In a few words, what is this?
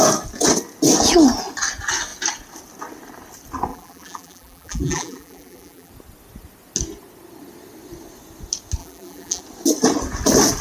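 firework fountain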